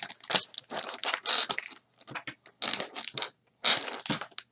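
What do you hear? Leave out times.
Plastic packaging crinkling and crackling as it is handled and moved, in fits and starts with short pauses between.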